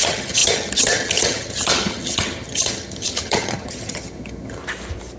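A tarot deck being shuffled by hand: a run of quick card snaps and slides that thin out over the last two seconds.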